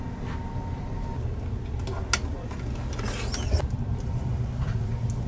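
Steady low rumble inside a train carriage, with two sharp clicks a little over a second apart near the middle and a brief rustle just before the second.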